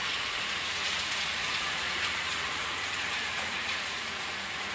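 Mobile crane's engine running steadily while it holds a suspended conveyor section, under an even hiss of steady industrial noise.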